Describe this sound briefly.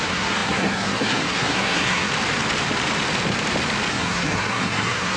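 Steady road and wind noise inside a moving car's cabin at highway speed: tyres on asphalt and rushing air, with a low hum underneath.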